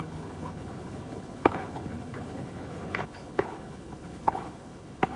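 Tennis ball being hit back and forth with rackets during a rally: five sharp pocks, unevenly spaced over about four seconds, over a faint steady background hiss.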